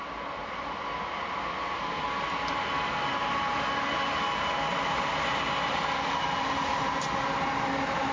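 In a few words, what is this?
freight train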